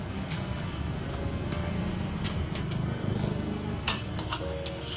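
Metal spatula scraping and clinking against a wok and plates as fried rice is scooped out, with a sharp clank near the end, over a steady low rumble.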